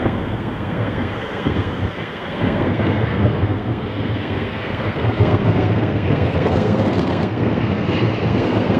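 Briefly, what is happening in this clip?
Airbus A400M transport flying past low and slow. Its four TP400 turboprop engines and eight-bladed propellers give a steady low hum under a rushing engine noise.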